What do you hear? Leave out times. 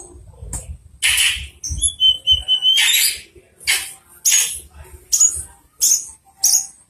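Oriental magpie-robin (kacer) singing.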